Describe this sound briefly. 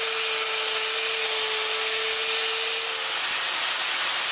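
Angle grinder with a flap disc grinding the hardened steel of an anvil, its pitch dipping and recovering again and again as it is pressed on and eased off.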